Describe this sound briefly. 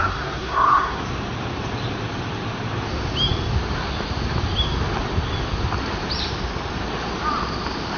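Outdoor bird calls.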